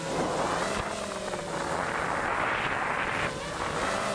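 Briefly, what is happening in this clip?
5-inch FPV quadcopter sitting after a crash, recorded on its onboard camera: a few short high beeps and sharp clicks over a quiet background.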